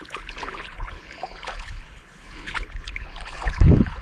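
Water lapping and dripping around a stand-up paddleboard, with scattered small clicks and splashes, and a dull low thump near the end, the loudest sound.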